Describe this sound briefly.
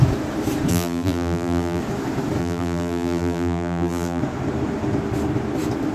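A steady low mechanical rumble in the background, with a few short slurps of noodles being sucked up.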